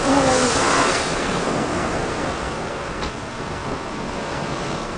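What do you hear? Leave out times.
Sea surf surging and breaking against the foot of a rock cliff.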